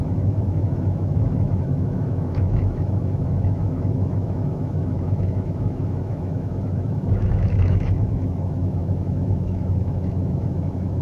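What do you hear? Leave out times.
Steady low rumble of a car driving along a paved road, engine and tyre noise together.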